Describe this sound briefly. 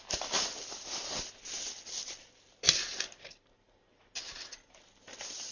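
Plastic bubble-wrap packaging being crinkled and torn open by hand, in irregular bursts with short pauses and a few sharp clicks.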